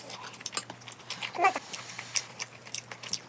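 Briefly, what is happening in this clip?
A person eating close to the microphone: chewing and wet mouth sounds from spicy rice cakes and braised ribs, with scattered light clicks of chopsticks and a spoon.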